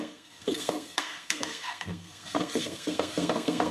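A metal utensil stirring and scraping thick tomato sauce with carrot strips around a wok, mixing in brown sugar, with the sauce simmering and sizzling underneath. The irregular scraping strokes ease off briefly about half a second in, then pick up again.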